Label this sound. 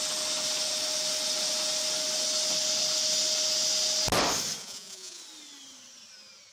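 balloon pump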